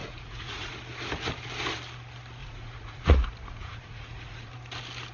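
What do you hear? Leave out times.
Cardboard shoebox being opened and its wrapping rustling and crinkling as a sneaker is unwrapped, with scattered small taps and clicks.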